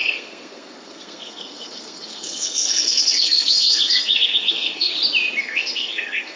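Birds chirping: a rapid run of high, short chirps, many sliding down in pitch, swells up about two seconds in and tapers off near the end.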